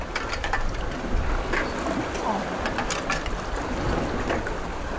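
Metal ladder knocking and clicking under a climber's hands and feet: a handful of sharp, separate knocks over a steady wash of water and wind.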